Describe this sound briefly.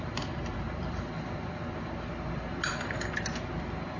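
Small metallic clicks and clinks of a precision screwdriver and tiny screws as a MacBook Pro's bottom case is unscrewed.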